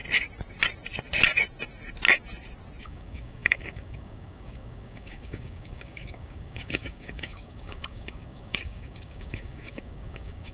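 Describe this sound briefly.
Handling noise on a hand-held action camera: scattered sharp clicks and short scratchy rubbing close to its microphone, with quiet gaps between.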